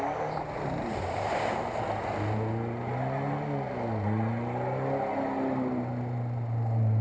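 Lada Niva's engine revving up and down repeatedly as it pushes through a muddy rut, loudest near the end.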